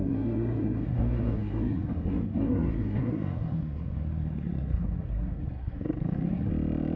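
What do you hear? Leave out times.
Off-road motorcycle engine being ridden along a dirt trail, its pitch rising and falling over and over as the throttle is opened and closed.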